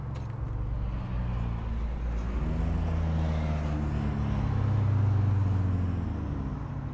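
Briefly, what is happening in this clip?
A car engine running as a vehicle goes by.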